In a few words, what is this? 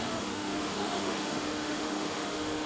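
pressure washer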